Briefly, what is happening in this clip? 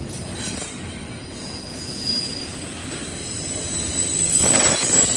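CSX double-stack intermodal freight train rolling past at close range: a continuous rumble of wheels on rail.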